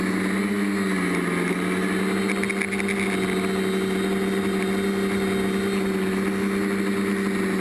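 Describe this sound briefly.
TBS Discovery quadcopter's DJI brushless motors and propellers humming steadily in flight, heard through the GoPro mounted on the frame.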